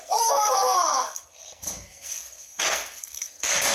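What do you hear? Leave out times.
Bubble wrap popping as it is stepped on with a bare foot: a series of sharp pops in small clusters.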